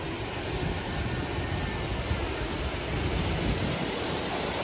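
Sea waves breaking and washing up a beach in a steady rush of surf, with a low rumble of wind on the microphone.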